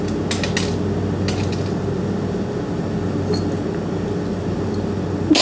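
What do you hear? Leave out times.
A small dog nosing at an insect along a hardwood floor: a few faint ticks over a steady low room hum.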